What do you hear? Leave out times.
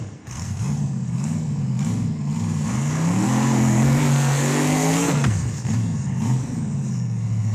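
Rock bouncer buggy's engine revving hard in repeated bursts, the pitch climbing and dropping back again and again.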